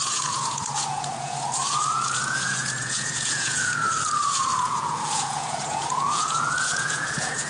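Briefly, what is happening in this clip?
A faint siren wailing.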